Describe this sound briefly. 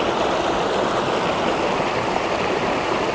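Spillway water rushing and splashing steadily over rocks.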